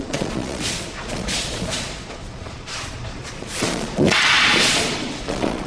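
Wooden practice swords (bokken) in paired practice: soft movement sounds at first, then one sharp, loud crack about three and a half seconds in that rings on briefly in the hall.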